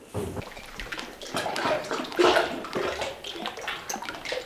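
Water sloshing and splashing irregularly around a kayak inside a small rock cave.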